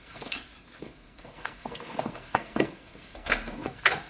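Clicks and knocks of an apartment front door's lock and handle being worked to unlock it, a series of short sharp sounds with the loudest near the end.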